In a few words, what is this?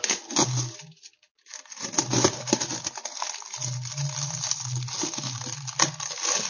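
plastic wrap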